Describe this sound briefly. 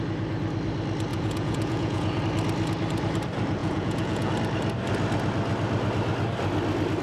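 ČSD T47 narrow-gauge diesel locomotive passing with its train.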